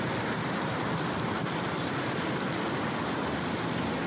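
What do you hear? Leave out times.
Traffic on a road bridge.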